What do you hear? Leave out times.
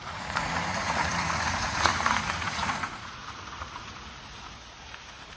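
A Mazda3's tyres crunching over gravel as the car drives slowly past.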